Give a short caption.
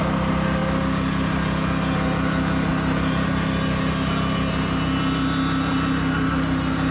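An engine running steadily at a constant speed, a loud, even drone with a low hum that holds unchanged throughout.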